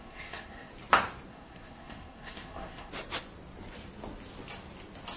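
A few light clicks and knocks from objects being handled in a small room, one sharper knock about a second in.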